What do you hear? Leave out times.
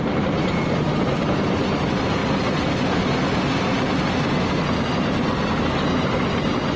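Cat D7 bulldozer running at work, heard close up from its cab roof.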